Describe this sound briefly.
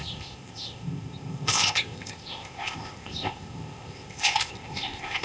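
Chunks of raw beef dropped by hand into water in a steel cooking pot, splashing.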